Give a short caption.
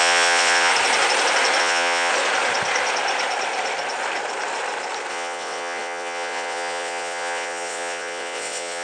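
Gauge 1 live-steam model of a BR Standard Class 4MT tank locomotive running close past with its coaches: a dense mechanical rattle of the engine and wheels on the track.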